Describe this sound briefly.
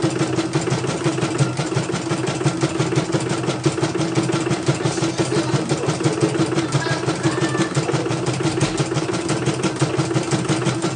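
Elyana computerized embroidery machine stitching steadily, its needle bar running at a rapid, even pace as the hoop moves under it. This is a test run during servicing for a bobbin case that kept jumping out, and the machine is stitching without interruption.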